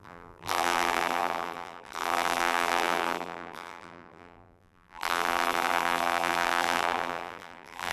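A handheld power tool runs in four bursts of one and a half to two seconds each. Each burst starts abruptly at full speed and trails off as the trigger is released.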